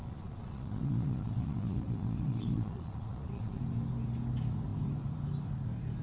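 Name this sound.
motor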